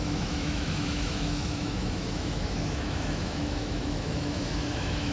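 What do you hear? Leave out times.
Gravity-feed paint spray gun hissing as compressed air atomises paint in repeated passes, over the steady hum of the spray booth's ventilation. The hiss swells and eases with each pass.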